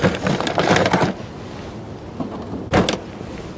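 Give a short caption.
Dense compressed coffee logs being handled and set down on a metal fire grate.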